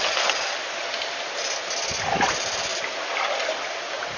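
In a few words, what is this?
electrofishing unit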